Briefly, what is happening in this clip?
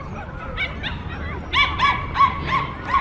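Jack Russell Terrier puppy yapping.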